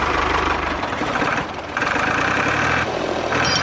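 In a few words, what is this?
toy tractor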